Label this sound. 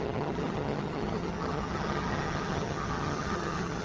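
diesel train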